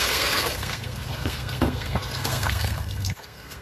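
Water poured from a plastic dipper into a bucket, splashing steadily, then stopping about three seconds in.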